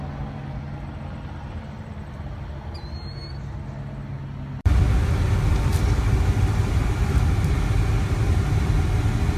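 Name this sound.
propeller aircraft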